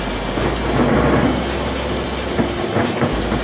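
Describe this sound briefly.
Fireworks going off: a dense run of crackles and pops, with a few louder bangs.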